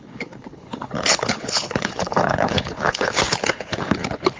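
Plastic shrink wrap being torn and crinkled off a Yu-Gi-Oh! structure deck box, in irregular crackling rips that start about a second in.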